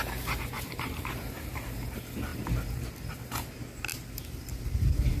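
A dog gnawing on a stick: scattered small cracks and clicks of wood in its teeth, the sharpest a couple of snaps a little past the middle, with a dog panting.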